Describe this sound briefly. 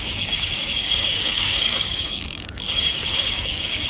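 Shimano Stradic CI4 1000 spinning reel's drag buzzing as a hooked golden trevally pulls line off the spool.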